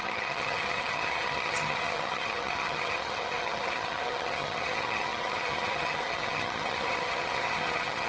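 Cooling fans of a running computer workstation, a steady hum with several steady tones, with one faint click about one and a half seconds in.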